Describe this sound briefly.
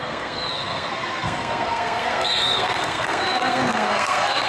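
Volleyball play in a large hall with several courts: a constant din of many voices and players calling, over which volleyballs thud as they are struck and bounce, and sneakers squeak briefly on the court.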